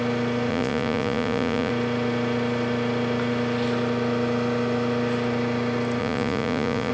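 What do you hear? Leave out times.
Steady low electrical hum, even in level, with a few faint clicks now and then.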